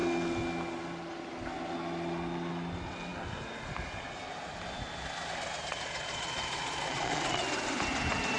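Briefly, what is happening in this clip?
Engine and propeller of a radio-controlled model autogyro in flight.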